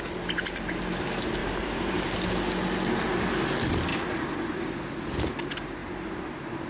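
Aviary budgerigars: a few faint high chirps and clicks, and two dull thumps about four and five and a half seconds in, over a steady low background rumble.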